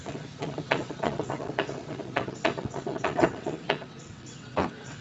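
Irregular light clicks and knocks from hand tools on the parts of a mobility scooter being taken apart: a sharp one at the start, a quick uneven run for about four seconds, then one more near the end, over a faint steady low hum.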